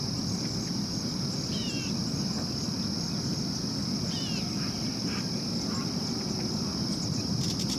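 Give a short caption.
A steady, high-pitched chorus of insects such as crickets. Birds give scattered short, falling chirps over it.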